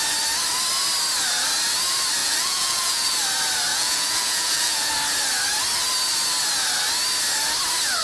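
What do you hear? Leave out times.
FPV quadcopter's brushless motors and propellers whining at high speed, heard from the drone itself. The pitch keeps rising and falling as the throttle changes.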